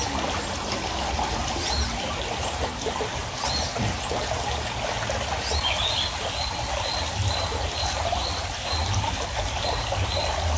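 Small stream trickling and flowing steadily over a shallow riffle. From about halfway in, a faint high-pitched call repeats about twice a second.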